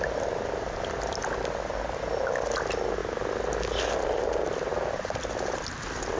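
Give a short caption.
Common frogs croaking in a breeding chorus.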